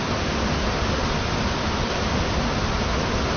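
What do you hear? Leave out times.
Heavy rain pouring steadily in a thunderstorm.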